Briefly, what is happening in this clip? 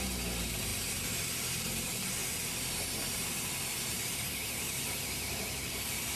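Compressed-air paint spray gun spraying paint onto a camper van's bodywork.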